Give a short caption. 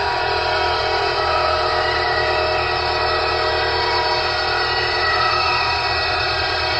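Ambient drone from an experimental cassette.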